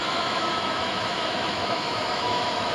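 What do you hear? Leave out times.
Pratt & Whitney PW1500G geared turbofan of an Airbus A220 running on the ground: a steady rushing whine.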